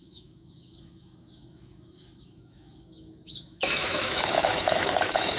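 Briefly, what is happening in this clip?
A battery-powered toy cement mixer's small electric motor and gears running with a steady, dense rattle.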